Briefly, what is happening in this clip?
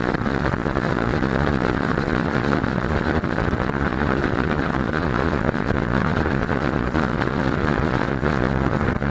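Steady road and wind noise from a moving car, with wind rushing over the microphone and no distinct engine note or other events.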